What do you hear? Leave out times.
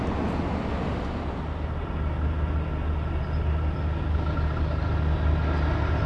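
Heavy diesel truck traffic.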